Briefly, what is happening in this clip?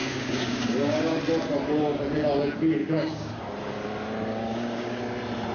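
Bilcross race car engines revving hard, their pitch climbing and dropping with throttle and gear changes.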